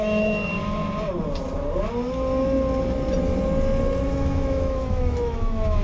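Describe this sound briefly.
Merlo 42.7 telehandler's diesel engine, heard from inside the cab, rising and falling in pitch as the machine is driven and worked.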